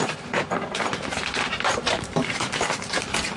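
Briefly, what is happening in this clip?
Sealed defibrillator electrode pouch being torn open and the electrode pads unpacked. The packaging crinkles and crackles in a dense, irregular run of small snaps.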